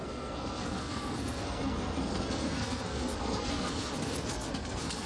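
A train running steadily on the rails, with a few faint clicks of the wheels in the second half.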